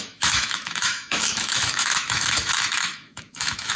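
Mike and Ike candies clicking and rattling against a clear plastic bowl and each other as long-nailed fingers rummage through the pile and pick pieces out, a quick, uneven run of clicks that eases briefly about three seconds in.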